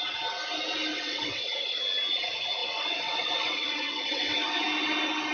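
Electric hand mixer with dough hooks running steadily as it kneads dough, a constant motor whine.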